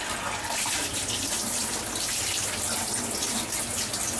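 Kitchen tap running into a sink while greasy cookware is washed under the stream, with light knocks of the pans against the sink. The water grows louder about a second in.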